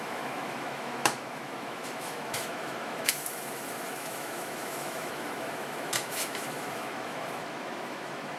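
A few sharp clicks and taps of a plastic spatula against a nonstick frying pan as a crepe is flipped and lifted, over a steady, even hiss with a faint hum.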